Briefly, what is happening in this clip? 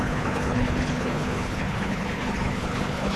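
Steady machinery drone: a constant low hum with a few held tones over a wash of noise, from shipyard equipment running in the dry dock.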